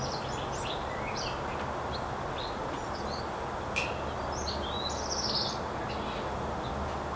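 Small songbirds chirping in short, varied high phrases over a steady background rush, with one sharp click about halfway through.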